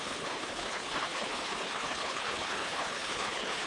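Steady rush of river water pouring over a low weir, close by.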